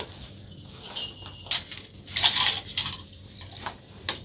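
Spoons scraping and tapping on plates as rice is dished out: a scatter of short scrapes and clinks.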